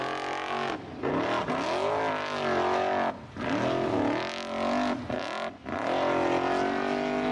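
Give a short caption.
Formula Offroad hill-climb buggy's engine revved hard in repeated rising bursts as it drives up a steep dirt slope, the revs cutting off sharply several times.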